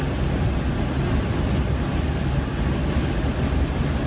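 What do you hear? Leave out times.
Inside the cabin of a 1998 BMW E36 M3 sedan at about 95–105 mph: its straight-six engine running under acceleration, mixed with heavy road and wind noise, loud and steady throughout.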